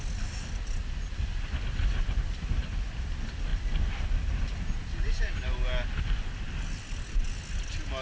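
Wind buffeting the microphone in the open air, an uneven low rumble that runs throughout. A man's voice comes through briefly about five and a half seconds in.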